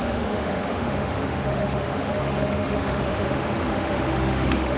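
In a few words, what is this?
background drone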